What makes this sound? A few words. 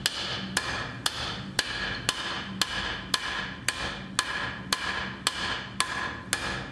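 hammer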